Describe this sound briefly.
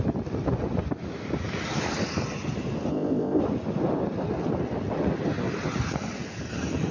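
Continuous rush of wind and road noise from riding a motorbike in traffic.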